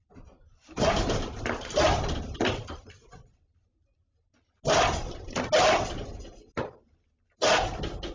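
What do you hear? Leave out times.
Repeated heavy blows on a barred metal gate and the brick wall it is set in, each a loud bang with a ringing rattle of the bars, as the masonry is broken open and chunks of brick and plaster clatter to the floor. About a dozen blows come in clusters.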